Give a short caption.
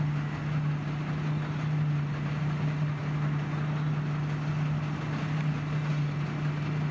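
New Holland CX 7080 combine harvester running while it cuts barley: a steady engine hum held at one even pitch, with the constant noise of the working machinery over it.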